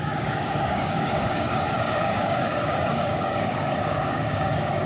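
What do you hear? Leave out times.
Gas wok burner running steadily under a wok of noodle soup at the boil.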